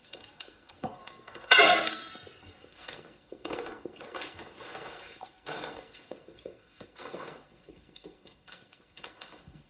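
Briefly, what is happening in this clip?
A Labrador moving about on a wooden floor with a wicker basket in its mouth: many light ticks and rustles of claws and wicker.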